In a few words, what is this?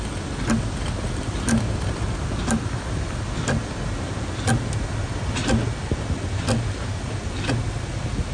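stepper motor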